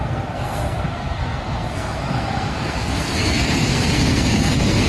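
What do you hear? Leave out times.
Ocean surf on a sandy beach.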